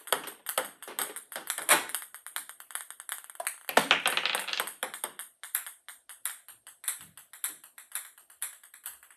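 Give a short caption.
Ping pong balls bouncing and being struck with a paddle: a rapid, irregular run of light clicks.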